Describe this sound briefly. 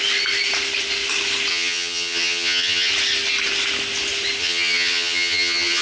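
Raw chicken being squeezed and mixed by hand with spice pastes and mustard oil in a steel bowl: a continuous wet squelching. Short bird chirps sound now and then in the background, over a faint steady hum.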